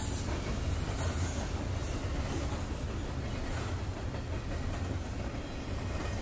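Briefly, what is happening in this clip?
Double-stack intermodal freight train's container cars rolling past on steel wheels: a steady rumble with the clickety-clack of wheels over rail joints.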